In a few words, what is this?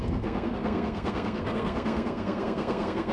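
steam train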